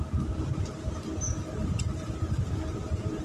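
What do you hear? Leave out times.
Outdoor ambience: uneven wind rumble on the microphone under a steady faint hum, with three short high-pitched chirps spaced out across it.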